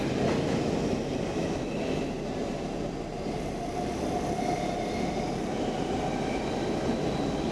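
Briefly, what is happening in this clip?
Stockholm Metro C14 train running, heard from inside the carriage: a steady rumble of wheels on rail.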